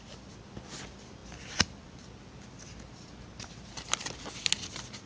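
Stickers being handled: one sharp tap about one and a half seconds in, then a few light clicks and rustles of paper near the end.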